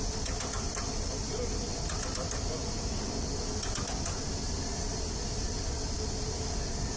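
Short clusters of three or four quick clicks, repeated about every one and a half seconds over a steady hiss: the band saw's blade-tensioning mechanism being worked as the blade is tightened.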